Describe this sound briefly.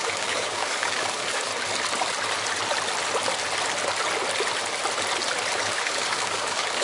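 Shallow stream flowing over river stones, a steady, unbroken babble and trickle of water.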